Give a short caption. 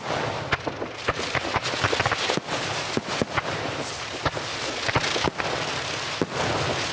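Aerial fireworks display: a continuous barrage of shell bursts and dense crackling stars, with many sharp bangs.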